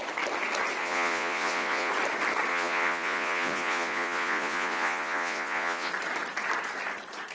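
Audience applauding, a dense patter of many hands clapping that starts suddenly and tapers off near the end.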